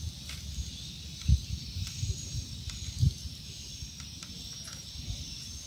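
Insects trilling steadily, a faint thin high buzz, with a few soft low thumps in the first half.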